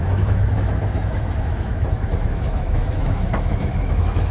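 Grove TM1500 truck crane's diesel engine running steadily, a deep, even hum.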